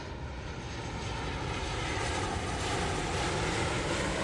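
Airplane engine running and slowly growing louder, its tone sliding slightly in pitch as it comes closer.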